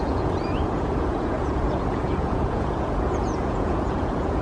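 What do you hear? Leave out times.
Steady outdoor background rumble.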